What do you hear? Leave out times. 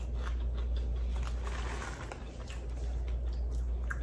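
A person chewing kettle corn: irregular crisp crunches as the popcorn is bitten and chewed, a few of the pieces extra crunchy.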